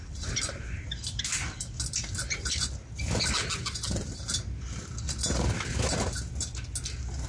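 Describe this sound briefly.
Canaries bathing in a shallow stainless-steel water bowl: irregular bursts of splashing and pattering droplets as they flick water with their wings.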